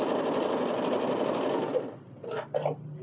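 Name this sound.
sewing machine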